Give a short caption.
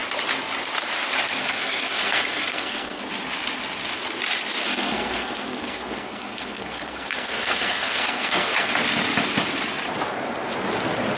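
Leafy garden plants rustling as they are handled, cut and pulled up from the soil by hand, with a bird calling in the background.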